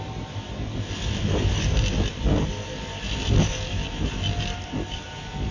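Violent tornadic storm wind, very loud, rumbling and buffeting the microphone high on a tower. Gusts swell about one and three seconds in, with several hard thumps of wind against the mic.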